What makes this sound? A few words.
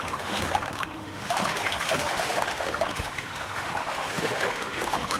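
water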